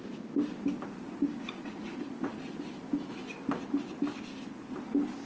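Whiteboard marker writing on a whiteboard: a quiet run of short, irregular taps and scratches as the letters are formed.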